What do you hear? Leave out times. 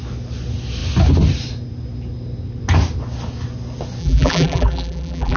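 Scattered knocks and thuds.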